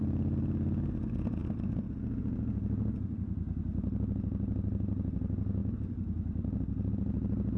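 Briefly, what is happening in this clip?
Triumph Scrambler 1200 XC's 1200 cc parallel-twin engine running at low speed. The throttle is opened and eased off a few times, the engine note rising and falling, with the sound echoing in an underground car park.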